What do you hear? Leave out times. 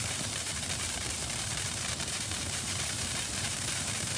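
Black Cat 3 Minute Fountain, a consumer ground fountain firework, burning with a steady hiss of spraying sparks.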